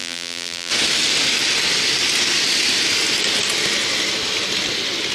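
An N scale model camera car running along the track, heard close up as a steady rushing hiss of wheels on rail, with a few light clicks about halfway through.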